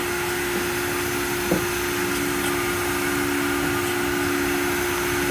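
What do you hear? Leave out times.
Studer S40 CNC cylindrical grinder powered up and running, a steady hum with a hiss, with a few faint clicks.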